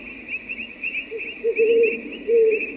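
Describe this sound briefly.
Night-time nature ambience of crickets chirping steadily.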